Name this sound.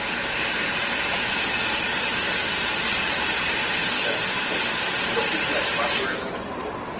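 water tap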